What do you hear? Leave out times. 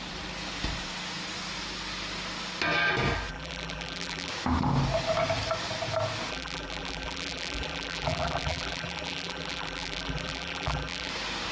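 Food sizzling in a frying pan, with utensils knocking and scraping against the pan.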